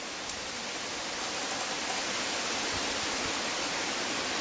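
Steady, even hiss with a single short click about half a second in, growing slightly louder after a couple of seconds and cutting off abruptly at the end.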